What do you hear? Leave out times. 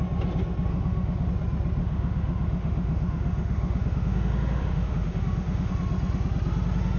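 Harley-Davidson Panhead V-twin engine running steadily under way on a freshly adjusted carburettor.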